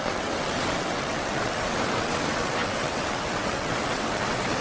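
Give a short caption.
Steady rushing noise of moving tsunami floodwater, unbroken and even in level.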